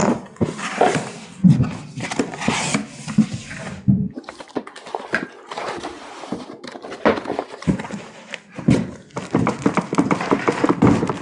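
Cardboard box being opened and unpacked by hand: irregular scraping, rustling and light thumps of cardboard and packing sheets, with a dense run of crackling near the end.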